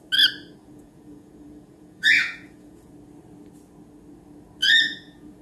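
Cockatiel giving three short, sharp calls a couple of seconds apart, the last the loudest.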